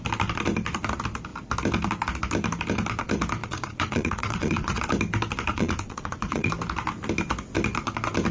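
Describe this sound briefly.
Fast, continuous typing on an Akko 3068 mechanical keyboard fitted with Tealios linear switches.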